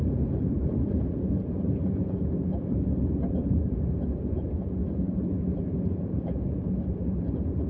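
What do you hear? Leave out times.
A vehicle under way on the road: a steady low engine hum under a continuous rumble of wind and road noise.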